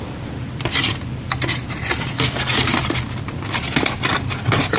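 Aluminium foil crinkling in short, irregular crackles as hands handle and shape it, loudest just before the end.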